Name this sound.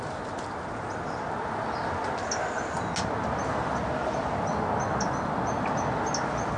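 birds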